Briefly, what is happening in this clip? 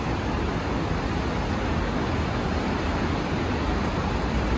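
Floodwater from heavy rain rushing fast down a swollen stream channel: a loud, steady noise of moving water.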